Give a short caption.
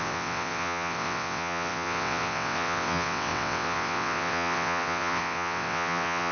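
A packed football stadium crowd applauding steadily, thousands of hands clapping into one continuous wall of sound: a minute-long tribute applause.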